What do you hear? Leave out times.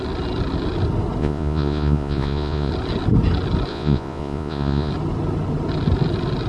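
Outdoor amusement-park ambience: a steady low rumble with scattered knocks and faint passing voices.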